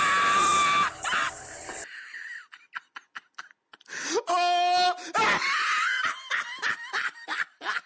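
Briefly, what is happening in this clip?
People laughing in quick bursts, with two loud, high-pitched held screams.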